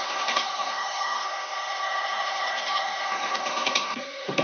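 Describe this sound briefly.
A power tool's motor runs steadily with a whine of several held tones.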